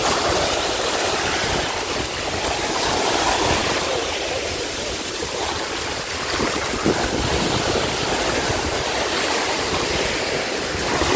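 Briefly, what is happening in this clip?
Rough sea surf breaking and washing up a sandy beach, with wind rumbling on the microphone.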